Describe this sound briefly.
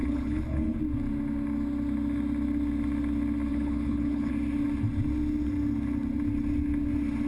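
Excavator engine and hydraulics running steadily, heard from inside the cab. The tone rises briefly several times as the hydraulics take load, swinging and tilting the gravel-spreading bucket.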